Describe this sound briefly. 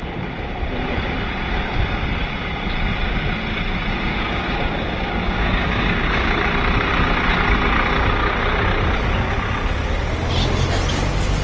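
Street noise of a car driving on wet paving, with wind rumbling on the microphone.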